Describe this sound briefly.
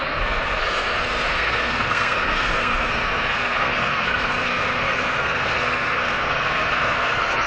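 Jelcz M121M city bus engine and drivetrain heard from inside the cabin, rising in pitch as the bus accelerates.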